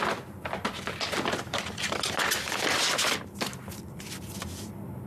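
Paper rustling and crinkling as a sheet or card is handled, a run of quick scratchy bursts for about three and a half seconds, then a few faint clicks.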